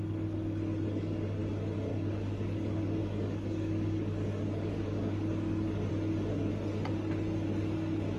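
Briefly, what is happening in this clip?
Steady mechanical hum of café equipment.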